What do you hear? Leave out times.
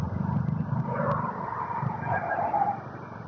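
Motorcycle on the move: engine and road noise with wind rumbling on the microphone, swelling and easing unevenly.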